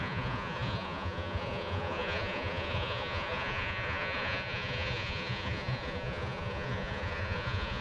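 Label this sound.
turboprop aircraft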